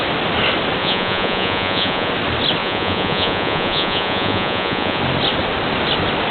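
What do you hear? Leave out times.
Small birds chirping.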